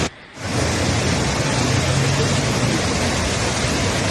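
Muddy floodwater rushing down a street in a flash flood: a steady wash of noise that drops out briefly just after the start, then carries on.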